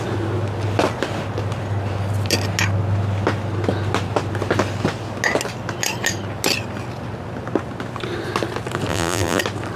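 Gloved hands handling morel spawn containers, with scattered crinkles and sharp clicks. The clicks come in a cluster between about five and a half and six and a half seconds in.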